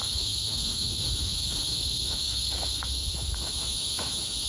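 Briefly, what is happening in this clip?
Chorus of cicadas in the trees, a steady high-pitched buzz, with the footsteps of a walker on a dirt trail beneath it as irregular soft thuds and small clicks.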